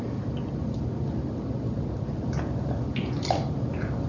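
A cat eating from a saucer: a few faint, short wet clicks of its licking and chewing against a quiet room, most of them clustered past the middle.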